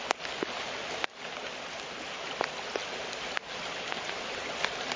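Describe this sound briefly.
Floodwater rushing across a road: a loud, steady rush with a deep rumble.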